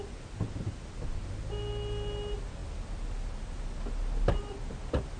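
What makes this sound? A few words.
car horn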